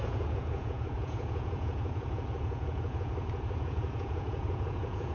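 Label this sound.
diesel locomotive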